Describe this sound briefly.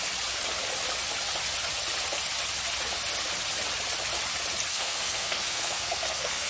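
Small waterfall splashing steadily over rocks.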